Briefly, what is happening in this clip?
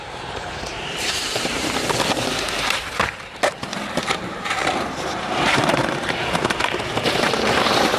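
Skateboard wheels rolling over rough concrete.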